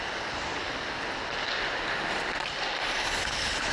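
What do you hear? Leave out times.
Ice hockey skates carving and scraping across the ice, heard from the skating player, with a few sharp clacks of a hockey stick on the puck and ice.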